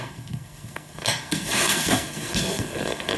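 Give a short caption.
Hands fitting a rubber tie-down strap around a plastic ventilation-duct tube: irregular rustling, scraping and short clicks of rubber and hard plastic being handled, over a faint steady hum.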